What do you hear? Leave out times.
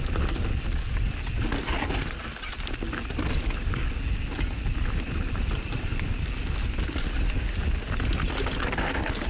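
Mountain bike ridden fast down a rough trail, heard through an action camera's microphone: a steady rumble of wind and tyres over dirt, with frequent knocks and rattles from the chain and frame over bumps.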